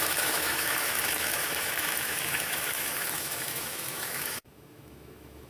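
Chicken and vegetable stir fry sizzling and crackling in a frying pan, slowly dying down, then cutting off suddenly about three-quarters of the way through.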